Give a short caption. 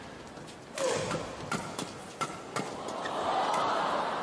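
Badminton rackets striking a shuttlecock in a doubles rally.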